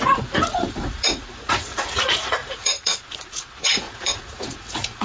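Cutlery and dishes clinking and knocking: a dozen or so sharp, short clinks at uneven intervals, a few in quick pairs.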